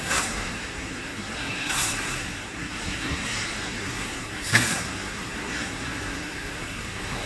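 Face-mask production machinery running: a steady mechanical hum with a constant low tone, a few light clicks, and one sharp knock about four and a half seconds in.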